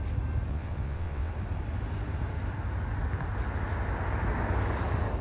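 A distant train horn holds a chord that ends about half a second in. Then comes a steady low rumble of wind on the microphone, with a hiss that swells and fades near the end.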